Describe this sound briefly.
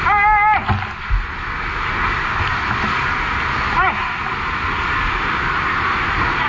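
Steady hiss of a fire hose water jet spraying into a smoky burning building, over low rumbling.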